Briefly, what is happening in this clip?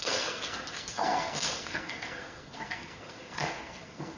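Kitchen knife cutting through a baked muesli bar slab on a wooden chopping board: irregular sawing and scraping strokes of the blade, with a few sharp knocks where it meets the board.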